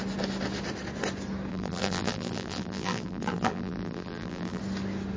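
A knife cutting through the crisp crust of a homemade bread loaf: a quick run of scraping crackles that stops after three to four seconds, over a steady low hum.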